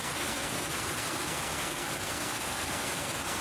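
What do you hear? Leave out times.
Whitewater rushing over a wide, low river waterfall.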